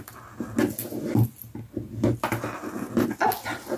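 A dog whimpering in a string of short, uneven sounds.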